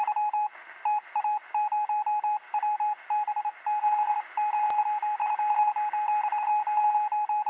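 Morse code: a single steady-pitched beep keyed on and off in a fast, irregular run of short and long pulses, over a faint narrow-band hiss. A single sharp click comes about halfway through.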